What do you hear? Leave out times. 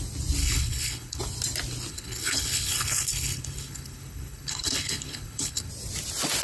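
Rustling and scattered light clicks of a green bamboo pole being handled over dry leaves and bamboo litter.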